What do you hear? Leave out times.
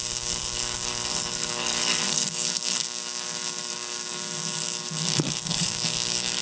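12,000-volt electric arcs buzzing and crackling where the electrodes meet both ends of an AA battery, over a steady electrical hum.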